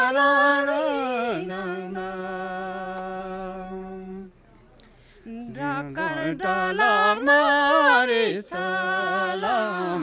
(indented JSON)
{
  "title": "5H7J+6C Leh - Leh - Ladak - Inde",
  "date": "2008-05-12 18:00:00",
  "description": "Leh - Ladak - Inde\ndans la cour d'une Guest House, un duo de musique folklorique.\nFostex FR2 + AudioTechnica AT825",
  "latitude": "34.16",
  "longitude": "77.58",
  "altitude": "3478",
  "timezone": "Asia/Kolkata"
}